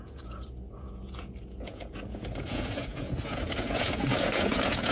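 Crinkling and rustling of a paper food wrapper or bag being handled close by. It starts quietly and builds to a quick run of crackles near the end.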